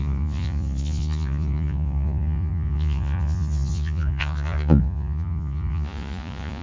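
Water trickling and dripping around the bow of a moving canoe, over a steady low hum that stops abruptly about six seconds in. One stronger short splash-like sound comes just before five seconds.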